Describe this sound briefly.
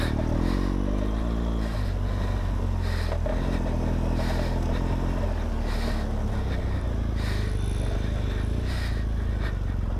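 BMW R 1200 GS boxer-twin engine running under way on a dirt trail, its revs rising and falling several times with the throttle. Frequent knocks and rattles come from the bike jolting over the ruts.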